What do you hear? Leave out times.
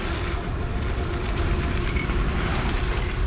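Wind rushing over the microphone with a steady motor whine underneath while riding the oraimo Monster 100 e-bike, whose motor is rated at 350 watts.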